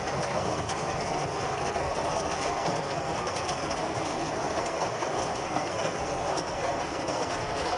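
Heavy rain drumming on the roof and glass of a parked car, heard from inside the cabin as a dense, steady patter.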